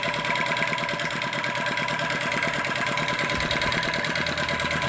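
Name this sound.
flame licker engine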